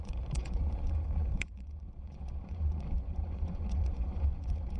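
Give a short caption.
Cyclocross bike ridden over bumpy grass and dirt, picked up by a bike-mounted camera: heavy wind buffeting on the microphone over tyre rumble, with scattered knocks and rattles from the bike over bumps.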